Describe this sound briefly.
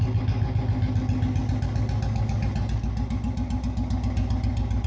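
Royal Enfield Bullet 350 single-cylinder four-stroke engine idling steadily with the decompressor pin fitted, with an even, regular beat.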